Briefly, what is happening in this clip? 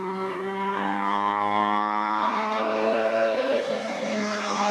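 Radio-controlled aerobatic model biplane's engine and propeller running in flight, one steady engine note whose pitch rises and falls as the plane manoeuvres and passes.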